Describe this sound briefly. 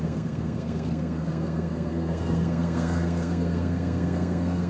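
Nissan Patrol GQ's RD28 2.8-litre straight-six diesel, turbocharged to 13 psi and breathing through a 3-inch exhaust with no mufflers, running while driving, heard from inside the cabin.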